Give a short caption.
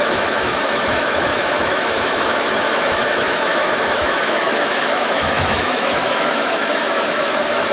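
Drybar Buttercup hair dryer running steadily with an even rushing whir.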